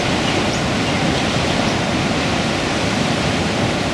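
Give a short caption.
Ocean surf breaking against jagged rocks: a steady rush of churning water and spray.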